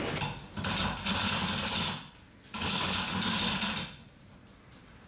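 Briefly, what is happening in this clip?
Manual chain hoist being worked by hand to lower an engine: the metal chain clatters and rattles through the hoist block in three long spells with short pauses between.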